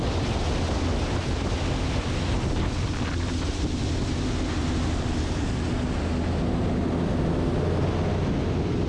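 Bass boat running fast across open water: loud, steady wind buffeting the microphone over the outboard motor running and water spraying past the hull.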